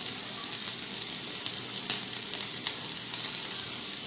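Bacon sizzling and crackling in oil in a small nonstick frying pan, a steady hiss with scattered pops.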